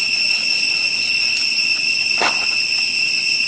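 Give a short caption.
Steady high-pitched chorus of insects droning without a break, with a few sharp clicks and knocks scattered through.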